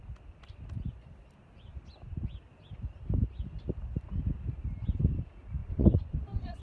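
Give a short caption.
A foal's hoof held up and tapped by hand, a scatter of light knocks. Gusty low rumble from wind on the microphone is loudest late on.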